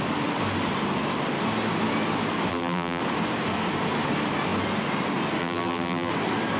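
Whitewater rapids rushing, a steady even noise.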